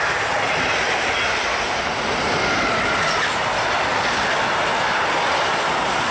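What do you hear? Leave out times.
A long train passing close by.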